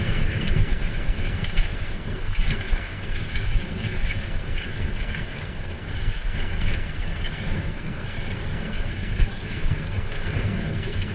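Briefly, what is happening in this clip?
Bicycle rolling along a muddy towpath: a steady rumble of tyres and wind buffeting the GoPro Hero 3's microphone, with scattered small clicks and rattles.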